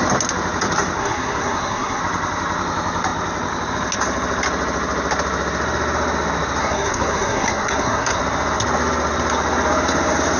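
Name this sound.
car engine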